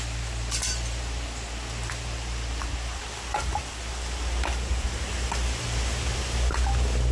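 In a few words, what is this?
chopping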